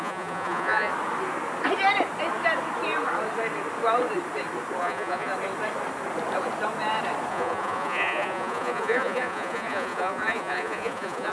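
Indistinct chatter of several people talking at once, with no clear words standing out.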